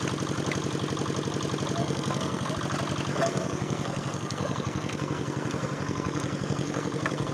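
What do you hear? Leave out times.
An engine running steadily at an even speed, with scattered splashes from fish thrashing in the water.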